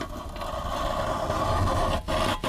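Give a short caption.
Hand-cranked ice auger grinding its blades into lake ice as it is turned.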